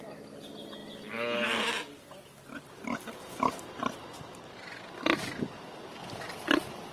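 A Pomeranian sheep bleats, once briefly at the start and once at length about a second in. After that, Danish Landrace pigs grunt in short, separate grunts spaced a second or so apart.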